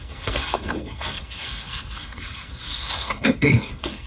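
Sheets of 12x12 cardstock being slid, turned over and laid down against their clear plastic sleeve: soft paper rubbing and rustling, with a brief louder bump about three-quarters of the way in.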